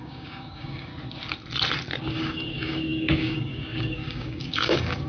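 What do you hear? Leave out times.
Metal spoon stirring and scraping through a damp mix of semolina and wheat flour, a soft gritty crunching, with a few light clicks of the spoon against the bowl.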